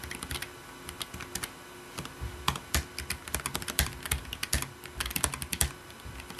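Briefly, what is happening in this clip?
Typing on a Keychron K7 low-profile mechanical keyboard with red linear switches: a rapid, continuous run of keystroke clacks.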